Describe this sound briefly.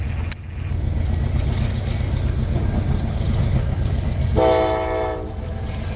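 Amtrak passenger train's multi-note horn at a grade crossing.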